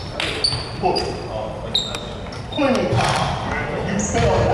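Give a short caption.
Basketball game sounds in a gym: sneakers squeak on the hardwood court again and again in short high chirps, a ball bounces, and voices talk and call out around the court.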